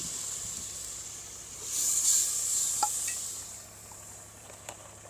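Onion, chilli and spice masala sizzling in a pot over a wood fire as it is stirred, the hiss swelling about two seconds in, with a few light clinks of the stirring spoon near the end.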